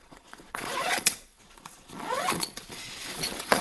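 Zipper of a soft fabric bag being pulled, in two strokes about a second apart, with a few sharp clicks near the end as the bag is handled.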